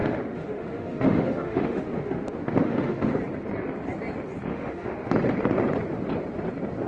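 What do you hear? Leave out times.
Aerial fireworks display, an irregular, continuous run of booms and crackling bursts.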